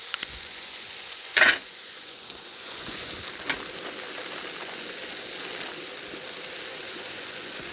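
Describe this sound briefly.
Meat, vegetables and rice frying in a large plough-disc paella pan.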